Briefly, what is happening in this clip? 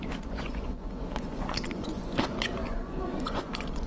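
Close-miked mouth sounds of eating marinated whole shrimp: a dense run of short wet clicks and smacks from biting, sucking and chewing, over a steady low hum.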